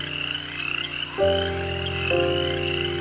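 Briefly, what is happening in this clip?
Meditation track.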